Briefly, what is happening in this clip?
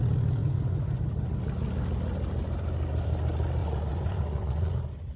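Class 37 diesel locomotive with its English Electric V12 engine departing.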